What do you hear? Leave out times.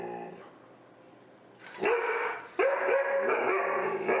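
Young Alaskan malamute barking and yipping in two long runs of short calls that fall in pitch, with a brief lull in between.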